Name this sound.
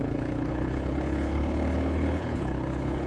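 motorcycle engine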